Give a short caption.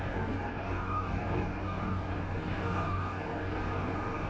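1999 SkyTrak 10054 telehandler's diesel engine running steadily.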